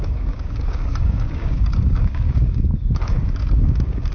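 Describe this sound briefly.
Mountain bike riding fast down a dirt trail: wind buffeting the microphone over the hum of knobby tyres on dirt, with frequent knocks and rattles from the bike over bumps and jumps.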